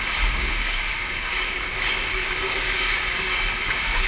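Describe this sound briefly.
Steady rush of water and wind along a Musto Skiff's hull as the dinghy sails.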